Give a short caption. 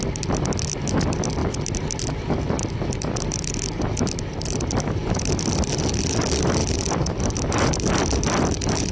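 Steady wind rushing over the microphone and tyre and road noise from a road bicycle being ridden.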